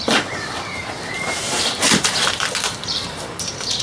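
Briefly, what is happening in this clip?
Washers, lock washers and nuts clinking as they are fitted by hand onto the studs of a VW Beetle gearbox casing, heard as scattered light metallic clicks. Birds chirp faintly now and then.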